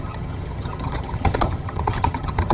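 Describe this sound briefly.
Typing on a laptop keyboard: light, irregular key clicks, quiet.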